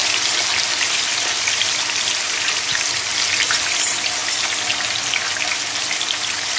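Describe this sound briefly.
Marinated chicken pieces sizzling in hot oil in a non-stick frying pan: a dense, steady hiss and crackle of shallow-frying that begins as the first piece goes in and keeps on as more pieces are added.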